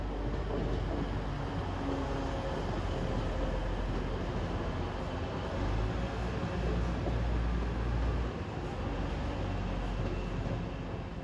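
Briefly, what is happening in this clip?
TransPennine Express Class 185 diesel multiple unit moving through the station under power, its Cummins diesel engines running with a deep, steady rumble.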